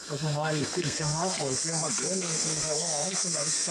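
Steady high-pitched insect chorus, with a man talking quietly beneath it.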